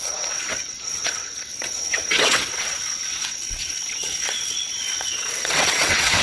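Footsteps crunching through dry leaf litter and twigs in forest undergrowth, with irregular crackles and brushing of foliage, the rustling heaviest a little before the end.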